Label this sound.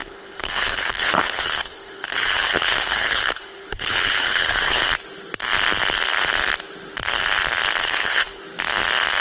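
welding arc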